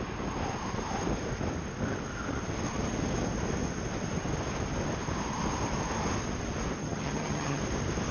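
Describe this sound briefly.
Motorcycle riding at road speed: steady wind rush over a bike-mounted camera with the engine running underneath.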